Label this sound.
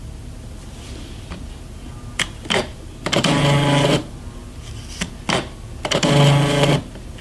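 label printer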